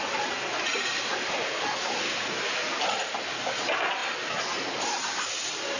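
CNC wire-bending machine working in a factory: a steady hiss of machinery noise, with a few short metallic knocks around the middle.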